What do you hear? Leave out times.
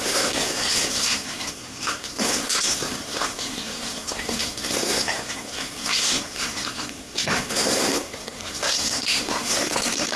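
Popcorn being crunched and chewed, in irregular bursts.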